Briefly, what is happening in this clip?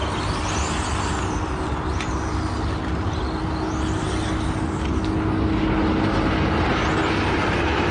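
Radio-controlled model cars running on an off-road dirt track: high-pitched motor whines rise and fall again and again as the cars accelerate, brake and pass.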